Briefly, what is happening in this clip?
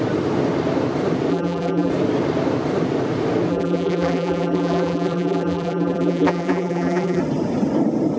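Renfe UT-440 electric multiple unit heard from inside while running: steady rolling noise of wheels on rails, with some clicking over rail joints.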